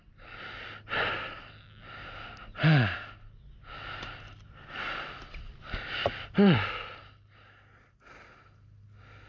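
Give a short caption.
A person breathing hard and rhythmically, catching their breath.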